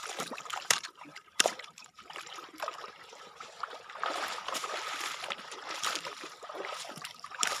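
Shallow seawater splashing and trickling as someone wades through it, with a couple of sharper splashes about a half and one and a half seconds in.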